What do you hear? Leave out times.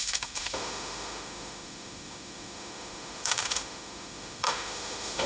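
Crackling and rustling as the shot-through fabric-and-construction-foam anti-spall cover of a steel armour plate is handled and peeled back.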